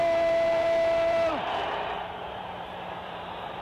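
A ring announcer holding the last word of 'Let's get ready to rumble!' into a handheld microphone as one long, steady, high-pitched call, which cuts off about one and a half seconds in. An arena crowd then cheers.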